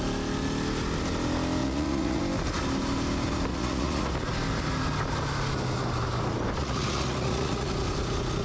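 Bajaj Pulsar NS200 motorcycle's single-cylinder engine running under way. Its pitch climbs, drops sharply about two and a half seconds in as at a gear change, then climbs again.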